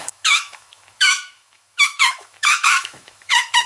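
A person making a run of short, high-pitched squeaky sounds with the mouth, about eight in an uneven rhythm, several falling in pitch.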